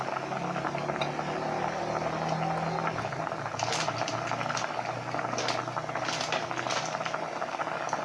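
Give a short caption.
Coconut-milk curry bubbling in an aluminium pot on the hotplate: a steady fine crackle of bursting bubbles.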